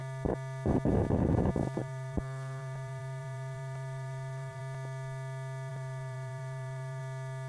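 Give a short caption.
Steady electrical hum with several fainter steady tones above it, the bare soundtrack under blank film leader.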